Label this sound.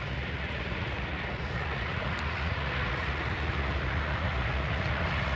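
tractor engine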